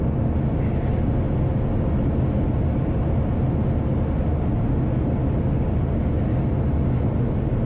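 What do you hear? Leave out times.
Aeroprakt A-22 Foxbat's engine and propeller droning steadily in flight, heard from inside the cockpit.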